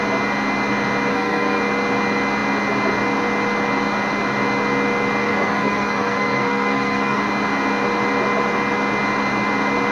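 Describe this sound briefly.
Glowforge laser cutter running through a cut: a steady hum of its fans, with a tone near 500 Hz that comes and goes as the laser head moves.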